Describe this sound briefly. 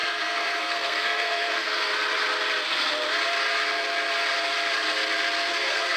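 Boston and Maine six-chime steam whistle on a Blue Mountain and Reading steam locomotive, blowing three chord blasts.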